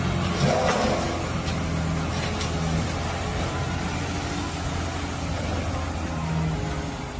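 Diesel dump truck engine running steadily while the tipper bed raises and a load of soil slides out onto the ground.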